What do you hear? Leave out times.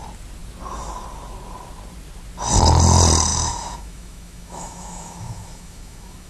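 A man snoring in deep sleep.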